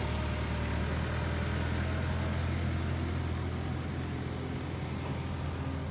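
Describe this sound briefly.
Telehandler engine running steadily while it lifts steel beams off a flatbed trailer.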